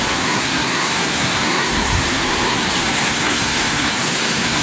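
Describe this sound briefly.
Steady rush of a fast-flowing river, an even, unbroken noise.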